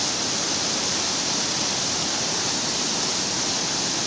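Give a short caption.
Muddy floodwater rushing past in a steady, unbroken flow of water noise.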